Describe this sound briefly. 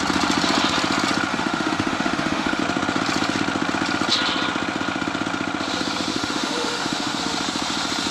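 Homemade engine-driven circular sawmill running steadily, its spinning blade ripping a plank of medang kuning timber lengthwise into 5x5 rafters.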